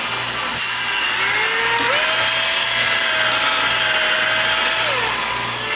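Electric drill spinning a bore brush on a brass cleaning rod inside a rifle chamber, scrubbing out cosmoline. The motor whine climbs to a higher speed about one and a half seconds in, holds steady, drops near the end and climbs again, over a hissing scrub of the brush.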